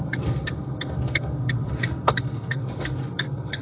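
Van's turn-signal indicator ticking steadily, about three clicks a second, over engine and road rumble inside the cab as the van turns.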